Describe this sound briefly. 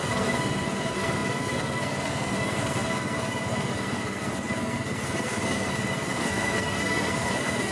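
Steady aircraft engine noise heard from aboard the aircraft, a constant drone with a fixed high whine that holds throughout.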